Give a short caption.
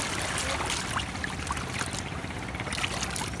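Shallow seawater sloshing and splashing as hands reach into it to pick up clams, with scattered small splashes over a steady low rumble.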